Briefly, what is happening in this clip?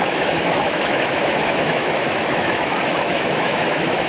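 Stream water rushing and splashing over rocks in a steady rush.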